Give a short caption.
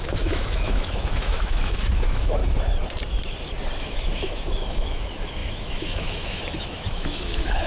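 Wind rumbling on the microphone over the sound of open water, with a few sharp clicks and knocks as the landing net and the freshly caught smallmouth bass are handled.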